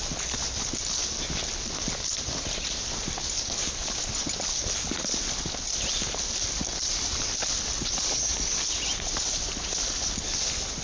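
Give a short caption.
Footsteps of people walking on a mowed grass trail: a steady run of soft steps and rustles.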